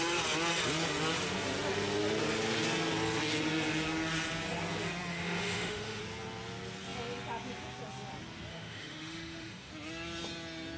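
Several small off-road racing engines revving and accelerating together, loud at first and then fading steadily as they move away.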